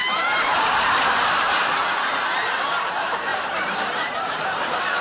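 Studio audience breaking into loud laughter all at once, many voices laughing together without a pause.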